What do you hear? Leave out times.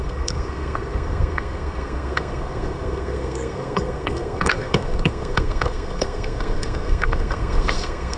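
Basalt stones knocking against one another as they are handled and set into a dry-stone wall: scattered sharp clacks.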